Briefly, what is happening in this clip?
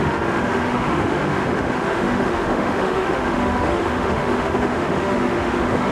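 Twin 1200 hp Mercury engines of an MTI 48 offshore powerboat running at high speed: a steady engine drone with held tones, under wind rushing over the microphone.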